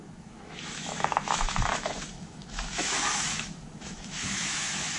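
Bubble wrap rustling and crinkling as a cassette deck is shifted and turned around on it, with a few light clicks and knocks about a second in. Two longer rustles follow, about three and four and a half seconds in.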